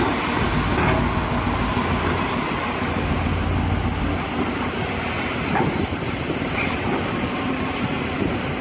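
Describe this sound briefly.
JCB JS205 tracked excavator's diesel engine running steadily as it digs, with scattered metallic clanks from the bucket and arm.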